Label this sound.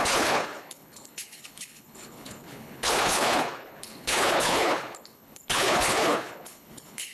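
pistol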